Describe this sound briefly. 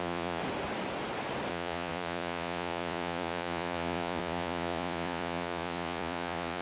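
Ocean surf breaking and washing onto the beach.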